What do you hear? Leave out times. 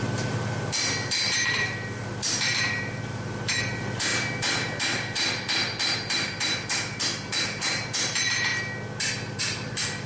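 Hand hammer striking hot iron on an anvil.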